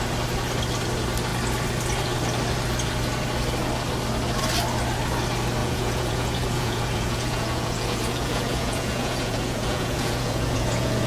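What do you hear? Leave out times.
Aquarium filter running: a steady trickle and splash of water into the tank over a constant low hum.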